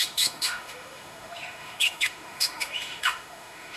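Quick kissing or lip-smacking squeaks made to a cat, in two bursts: four near the start and about six more from two to three seconds in.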